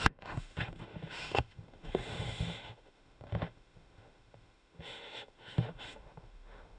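Handling noise: knocks and clicks, then rustling as the camera brushes through young spruce boughs, with a few more knocks and rustles later on.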